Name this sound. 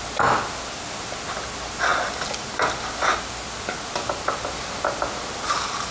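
pepper mill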